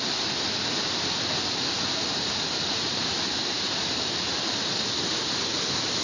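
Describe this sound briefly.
Water pouring over a river dam's weir and churning in the pool below.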